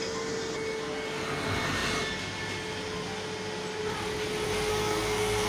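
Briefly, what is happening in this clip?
Steady machine hum of a garment sewing floor, with a thin steady whine running through it.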